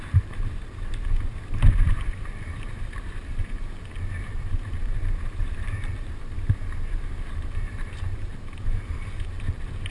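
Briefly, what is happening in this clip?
Mountain bike riding over a rough dirt trail, heard from a camera mounted on the bike: a steady low rumble of wind and ground vibration, with the frame and parts rattling and knocking over bumps.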